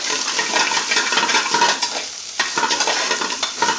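A metal spoon scraping and stirring in an aluminium frying pan while spinach and paneer sizzle in hot oil: uneven scraping strokes over a steady frying hiss.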